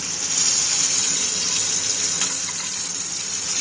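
Pabda fish frying in hot oil in a frying pan: a steady sizzle with small crackles running through it.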